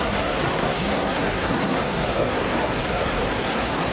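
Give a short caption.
Steady rushing of falling water from an indoor waterfall or fountain, with a faint murmur of people's voices underneath.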